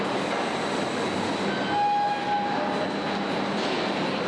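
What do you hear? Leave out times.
Steady din of a car-body assembly line.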